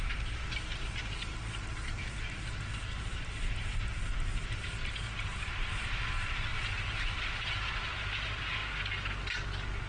tractor doing its thing on the field in the distance. going back and forth, dragging some kind of farming contraption. (roland r-07)
wielkopolskie, Polska, 14 August 2019, ~12:00